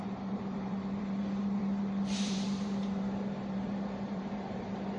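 Running noise of the KA Sancaka executive-class passenger train heard from on board: a steady rumble with a constant hum, and a short hiss lasting about half a second a little over two seconds in.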